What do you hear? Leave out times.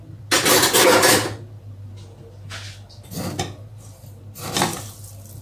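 Kitchen utensils clattering off-screen: a metal spoon and containers knocking and clinking in several separate bursts.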